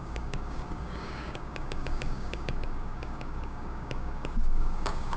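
Apple Pencil tip tapping and clicking on a tablet's glass screen while handwriting, many quick irregular clicks, with one louder thump near the end.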